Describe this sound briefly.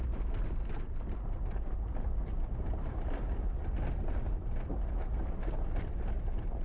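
Four-wheel-drive vehicle driving over a loose gravel road: steady engine and tyre noise with a heavy low rumble and constant small rattles and knocks from the stones.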